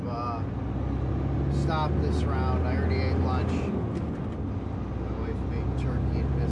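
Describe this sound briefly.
Truck's diesel engine running under way, heard from inside the cab, its note stepping in pitch a few times. A voice is heard at times over it.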